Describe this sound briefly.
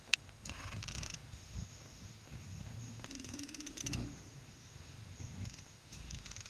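Hummingbird wings humming in uneven fluttering passes.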